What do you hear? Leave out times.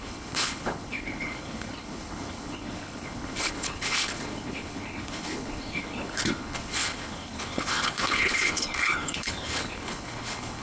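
Metal clinks and clanks as locking pliers grip and work a rusted muffler on the exhaust port of a 1974 Briggs & Stratton 3HP engine.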